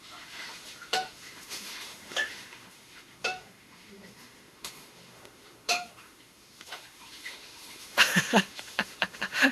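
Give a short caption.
Scattered light clicks and taps of a small dog's paws and claws on a plastic computer keyboard and its tray.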